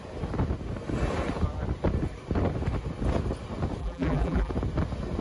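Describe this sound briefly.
Passenger train running at speed, heard from an open window: a steady rumble with a rapid, irregular clatter of wheels on rail and wind buffeting the microphone, as the train comes out of a tunnel into open country.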